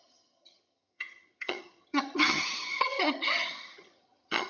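A person laughing in short, breathy bursts, loudest from about two to four seconds in.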